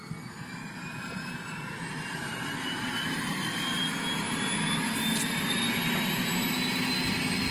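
Single-engine turboprop light aircraft running, its turbine whine rising slowly in pitch as the sound grows steadily louder.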